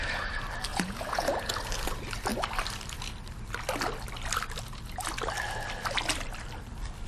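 A hooked jack crevalle thrashing at the surface and being lifted out of the water, making short, irregular splashes and sloshes.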